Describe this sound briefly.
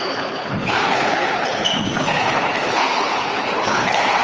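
A squash rally on a wooden court: the ball cracks off the racquets and walls again and again, and shoes squeak briefly on the floor, all echoing in the hall. Voices talk underneath.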